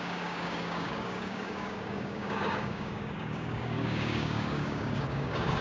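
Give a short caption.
Boeing 777-300ER's GE90 turbofan engines running as the airliner taxis.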